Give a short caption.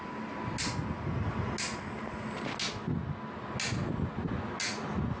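Graviner OMD Mk5 oil mist detector unit running on test.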